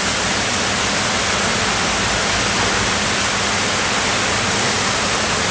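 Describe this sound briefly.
Heavy summer rain falling steadily, an even hiss.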